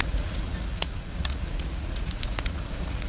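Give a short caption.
Wood campfire burning, with frequent sharp pops and crackles over a steady low rumble.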